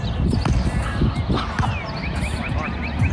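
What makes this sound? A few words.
volleyball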